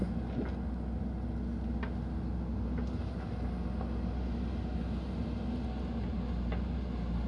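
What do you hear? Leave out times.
JCB 3DX backhoe loader's diesel engine running steadily while the backhoe arm digs, with a few sharp knocks now and then.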